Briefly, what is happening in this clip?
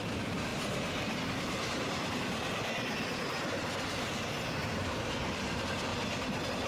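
Double-stack intermodal freight cars rolling past on the track, a dense rumble of wheels on rail with thin wavering high wheel squeals.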